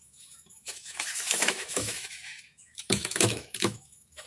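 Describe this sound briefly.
Light handling noises in several short bursts: rustling and small clicks and knocks from markers and paper being moved on a desk.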